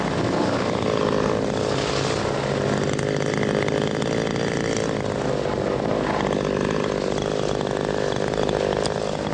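Redbeard-ported Husqvarna T540 XP Mark III top-handle two-stroke chainsaw idling steadily between cuts.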